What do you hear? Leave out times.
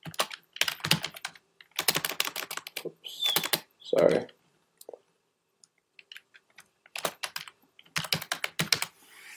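Typing on a computer keyboard.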